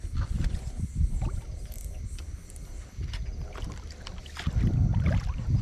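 Wind rumbling on the microphone, louder for the last second and a half, with scattered clicks and knocks from an angler working a rod and reel on a small aluminium boat while playing a small fish.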